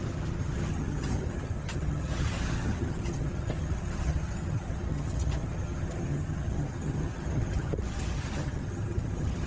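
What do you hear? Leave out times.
Perkins T6.3544M turbocharged six-cylinder marine diesel running steadily under way, heard from inside the wheelhouse. Several times the bow slams into waves and spray crashes against the hull and windscreen.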